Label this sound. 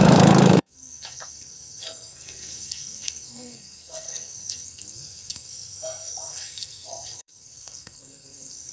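insects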